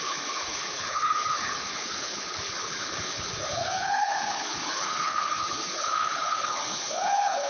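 Waterfall rushing steadily, with a few drawn-out voice-like calls rising over the water noise around the middle and near the end.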